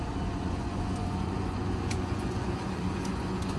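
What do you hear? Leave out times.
Combine harvester's diesel engine running steadily under load as the machine strains to drive up out of mud onto the road, its small wheels stuck in the mud so it does not pull free.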